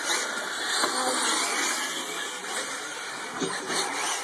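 Several electric 4WD radio-controlled short course trucks running on a dirt track, their motors whining up and down over a steady hiss.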